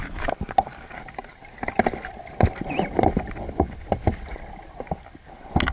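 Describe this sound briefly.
Muffled underwater handling noise from a camera housing.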